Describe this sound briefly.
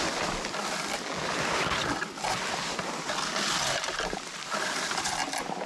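Irregular rustling and light clicks close to the microphone, from hands and clothing moving through low shrubs while picking wild blueberries.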